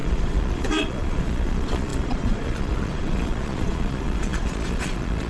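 Steady low rumble of a coach bus's engine and road noise heard from inside the cabin, with one short vehicle-horn toot about half a second in.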